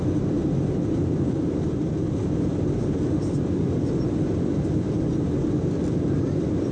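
Steady, loud cabin roar of a Boeing 737 airliner climbing after takeoff, heard from a window seat over the wing: jet engine noise and rushing airflow, deep and unchanging.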